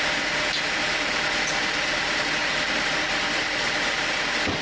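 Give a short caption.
Band sawmill running steadily without cutting, a constant machine noise with a high-pitched whine.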